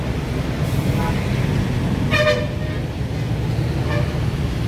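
Road traffic with a steady engine rumble and short vehicle horn toots, the loudest about two seconds in.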